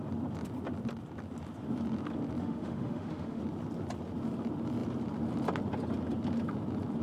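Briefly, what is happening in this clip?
Hail pelting the roof and windscreen of a moving car, heard from inside the cabin as a dense patter of sharp, irregular hits over a steady low drone of engine and road noise.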